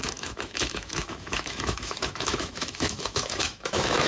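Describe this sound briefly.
Toy packaging handled and opened: plastic and paper crinkling and tearing.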